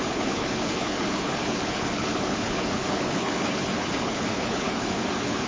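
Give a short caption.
Steady rushing hiss of a car's air-conditioning blower, heard inside the cabin.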